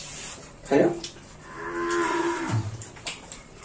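A short knock, then a single drawn-out cow moo that drops low at its end.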